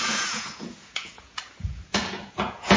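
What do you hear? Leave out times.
Cordless drill-driver whirring in several short bursts as it backs out the screws of a washing machine's rear panel, with a few clicks between bursts.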